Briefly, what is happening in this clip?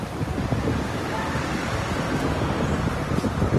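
Large tour coach driving past close by, its engine and road noise growing a little louder as it passes, with wind buffeting the microphone.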